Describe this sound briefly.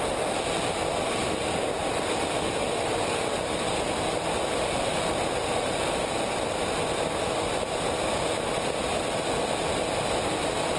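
A flying wing's motor and propeller running steadily in cruise, mixed with rushing wind noise, heard from a camera on board the aircraft.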